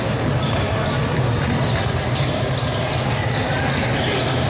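Basketball being dribbled on a hardwood gym floor, with players' footfalls and voices, over a steady low hum.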